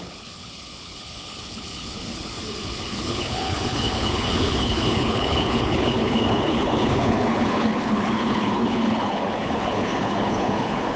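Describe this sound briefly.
Meitetsu red electric train passing through a station at speed without stopping.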